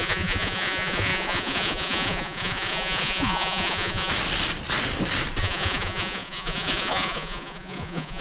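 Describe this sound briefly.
Clear plastic bag rustling and crinkling as it is handled and filled with stuffed toys, with irregular small crackles throughout.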